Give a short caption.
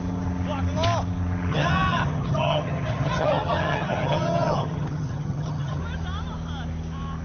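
A motor engine running steadily.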